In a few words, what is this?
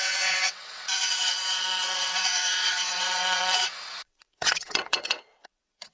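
rotary tool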